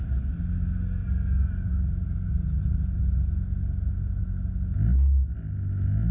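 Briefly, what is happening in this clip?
Lotus Exige S240's supercharged four-cylinder engine running at low revs as the car drives slowly.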